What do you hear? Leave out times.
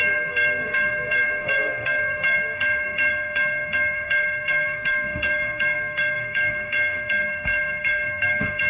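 Victorian Railways R class 4-6-4 steam locomotive working hard towards the listener.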